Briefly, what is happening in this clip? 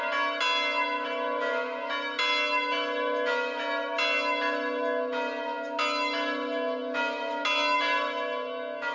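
Three electrified swinging church bells.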